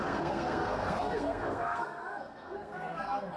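Several people talking at once: indoor chatter of a small gathering, with no single voice clear.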